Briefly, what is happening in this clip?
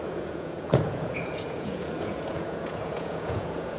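Table tennis ball strikes: a few sharp clicks of the celluloid-type ball on bats and table.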